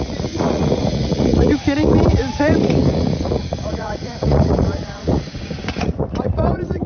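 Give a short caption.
Loud, steady rush of wind buffeting the microphone during a fast zipline ride, broken by a few short vocal exclamations.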